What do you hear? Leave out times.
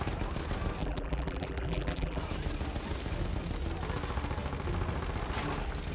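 Rapid machine-gun fire in one long, unbroken burst.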